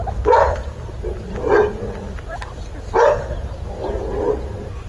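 Domestic turkeys gobbling: four short, separate calls about a second apart, the first and third the loudest.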